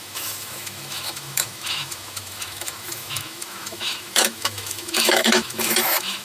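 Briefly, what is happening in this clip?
Steel cleaver blade and a wooden handle blank being moved and set down on a tabletop.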